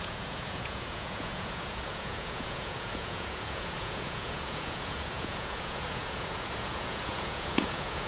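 River water rushing through a narrow rocky gorge and falls, a steady rush that grows a little louder, with one sharp click about seven and a half seconds in.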